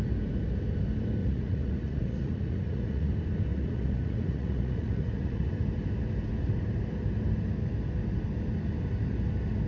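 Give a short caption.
Jet airliner cabin noise at a window seat beside the engine as the plane comes in to land: a steady deep rush of engine and airflow noise with a few steady whining tones over it.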